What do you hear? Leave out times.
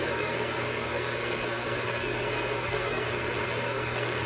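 Steady mechanical hum and hiss of running equipment, with a faint steady high tone.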